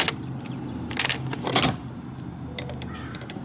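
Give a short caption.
Brass combination padlock and metal hasp on a wooden shed door clinking and rattling as the lock is unlatched, pulled off the hasp and the hasp swung open: a string of sharp metallic clicks in several clusters.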